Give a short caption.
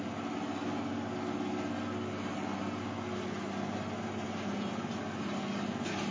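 A homemade electric peanut-shelling machine switched on.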